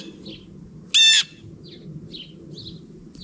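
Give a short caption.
Blue jay giving five loud, harsh calls in irregular succession, with faint short chirps of small birds between them.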